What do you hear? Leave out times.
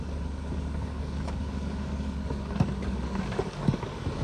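Heavy diesel engine of earthmoving machinery running steadily.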